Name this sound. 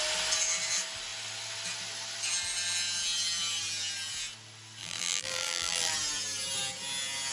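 angle grinder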